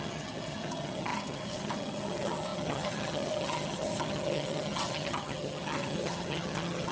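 Scattered sharp knocks and slaps of a ball in play on a park court, irregular in timing, over steady outdoor background noise with a faint steady hum.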